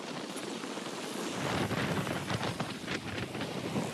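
Wind buffeting the microphone while riding along a busy street in traffic, over the running noise of the vehicle and passing traffic. The buffeting grows heavier about one and a half seconds in.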